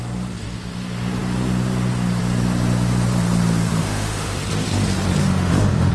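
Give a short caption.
Austin Seven's small four-cylinder side-valve engine running, first on a steady note.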